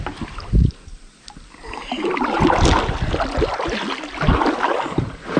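A kayak paddle dipping and splashing in the river water, starting a little past one and a half seconds in, after a single thump about half a second in.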